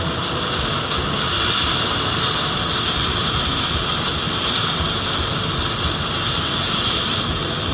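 A hot link sizzling over hot charcoal inside a small soda-can grill: a steady, even hiss.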